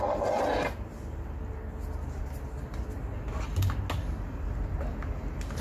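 Hands handling the internals of an opened laptop: a short rubbing, rustling noise about half a second in, then a few light clicks of plastic or metal parts around four seconds in.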